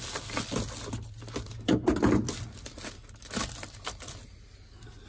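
Crinkling, tearing and scraping of material handled by hand, with irregular knocks, loudest about one and a half seconds in and dying down near the end.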